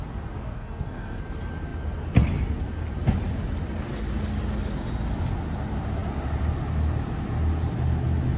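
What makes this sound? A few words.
car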